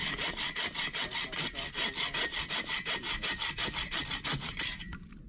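Sven saw, a folding bow saw, cutting through firewood with quick, even back-and-forth strokes, about four or five a second, stopping about four and a half seconds in.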